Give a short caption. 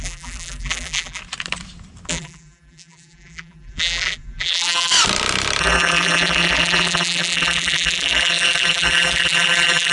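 DeWalt DCF899 cordless impact wrench hammering a 1/2 by 5 inch lag bolt into wood on its third speed setting.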